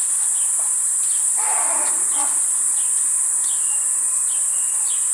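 Steady high-pitched insect drone from the dry African bush, with scattered short bird chirps and a couple of brief whistles. A short soft noise comes about one and a half seconds in.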